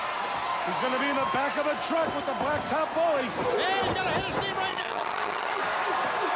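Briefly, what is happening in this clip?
Arena crowd noise with the thuds of wrestlers' bodies slamming onto the ring mat.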